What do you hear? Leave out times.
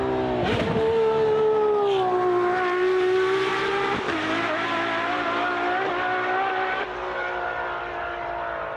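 Ferrari 599XX Evo's naturally aspirated V12 engine at high revs, its pitch rising and falling through gear changes, with a few sharp pops.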